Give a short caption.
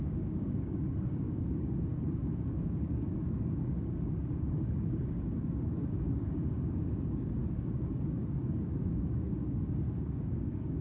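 Cabin noise inside a Boeing 737 MAX on approach with flaps down: a steady low rumble of its CFM LEAP-1B engines and the airflow.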